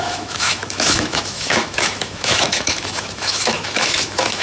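A deck of oracle cards being handled and shuffled by hand: faint, irregular rustling and soft clicks of card stock.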